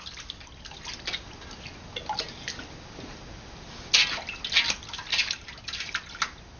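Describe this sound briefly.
A large white dog lapping water from a stainless steel bowl.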